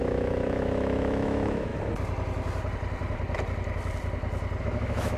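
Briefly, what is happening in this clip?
Adventure motorcycle's engine running on the road.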